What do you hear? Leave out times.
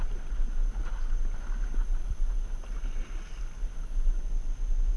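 Steady low rumble of wind on the microphone.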